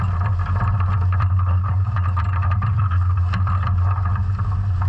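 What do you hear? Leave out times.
Underwater noise of a sea scallop dredge being towed along the seabed: a steady low hum with a higher drone above it, a rush of water and sediment past the camera, and scattered small clicks and knocks.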